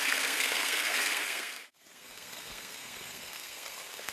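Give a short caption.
Small spring-fed mountain stream trickling and babbling over rocks, a steady rushing water sound.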